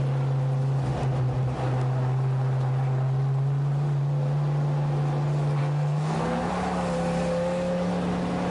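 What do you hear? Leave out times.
Race-modified full-size pickup truck's engine running hard around a race track.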